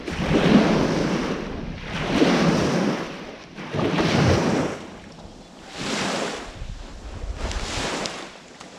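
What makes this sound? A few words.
waves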